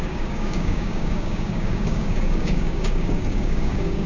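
Steady low rumble of a medium-size intercity bus's engine and road noise heard from inside the moving bus, with a few short sharp ticks or rattles scattered through it.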